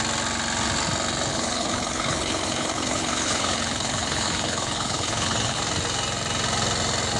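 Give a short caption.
Walk-behind power tiller's small engine running steadily under load while its rotary tines till the soil.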